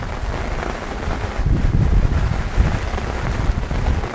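Heavy rain pouring down onto a lake, a dense steady hiss, with an irregular low rumble underneath that grows heavier about one and a half seconds in.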